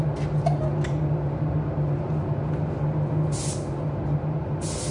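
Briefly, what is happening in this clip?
Compressed-air paint spray gun hissing as it sprays clearcoat onto a car, over a steady low machine hum.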